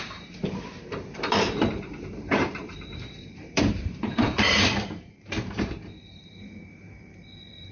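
A handful of sharp knocks and rattles from a glass door being handled, the loudest about four and a half seconds in, over a faint steady high whine.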